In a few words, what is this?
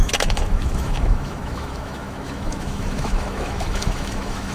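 wind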